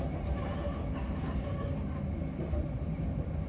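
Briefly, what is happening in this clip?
Train running noise heard from inside a passenger carriage: a steady rumble of wheels on the rails.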